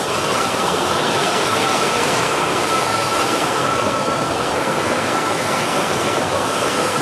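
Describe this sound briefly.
Rushing, splashing river water pouring over flat rock ledges and through a concrete sluice opening in a small waterfall.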